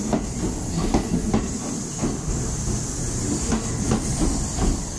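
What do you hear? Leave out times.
Kintetsu 2430-series three-car electric train pulling into the platform and braking: wheels clicking over rail joints over a low rumble, with a steady high hiss.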